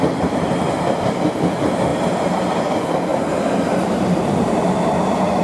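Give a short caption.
Container flat wagons of a freight train rolling past: a steady rumble of steel wheels on the rails.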